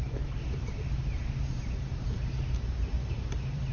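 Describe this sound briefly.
Steady low hum with a few faint clicks and taps as small parts of a micro whoop drone are pressed back into its frame by hand.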